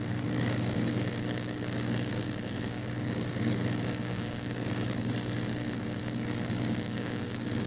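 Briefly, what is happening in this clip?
Hobart welder in use: a steady electrical hum under a continuous crackling hiss from the welding arc.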